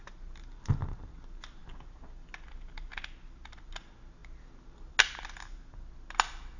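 Ruger GP100 .357 Magnum revolver being reloaded with a speedloader: a run of small metallic clicks and clacks as the cylinder is swung out, the empty cases are dumped and fresh rounds are loaded. There is a duller knock about half a second in and two sharper, louder clacks a little past the middle.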